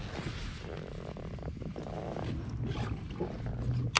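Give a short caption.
Wind rumbling on the microphone, with three sharp clicks spread through.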